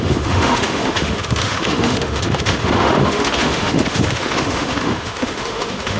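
Sled dog team running on snow: a quick, irregular patter of many paws over the hiss of the sled sliding on the snow.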